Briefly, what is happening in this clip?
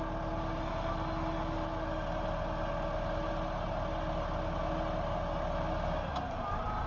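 Massey Ferguson 168 tractor's four-cylinder diesel running at a steady speed, driving the tanker's PTO-driven Battioni Pagani Garda 75 pump while it sprays irrigation water.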